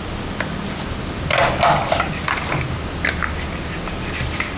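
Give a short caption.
Large plastic Mega Bloks First Builders blocks being handled, set down and snapped together: irregular hollow clicks and clacks.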